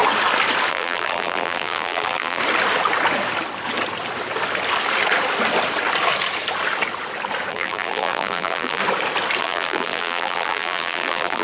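Small lake waves lapping against shoreline rocks: continuous gurgling and splashing, with little splashes and swells coming and going every few seconds.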